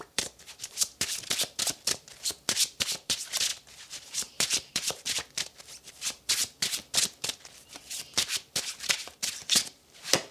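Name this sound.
playing cards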